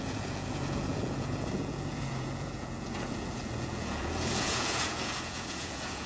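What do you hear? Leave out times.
JCB 3DX backhoe loader's diesel engine working under load, its pitch rising and falling as the front bucket scoops and lifts crushed stone.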